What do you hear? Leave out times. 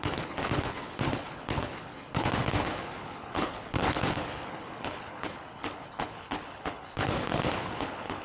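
Aerial firework shells bursting in rapid succession.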